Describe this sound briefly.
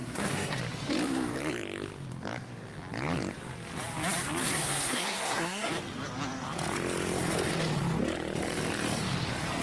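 Motocross dirt bikes racing past, their engines revving hard and dropping back as they shift and brake, the pitch rising and falling again and again with several bikes often heard at once.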